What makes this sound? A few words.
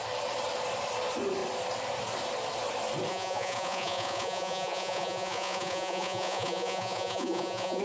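shower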